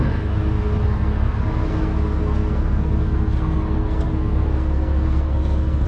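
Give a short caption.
Heavy diesel truck engine running steadily, a low rumble with a constant hum over it.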